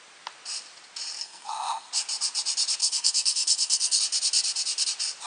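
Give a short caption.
Felt-tip marker colouring in a square on paper. A few short strokes come first.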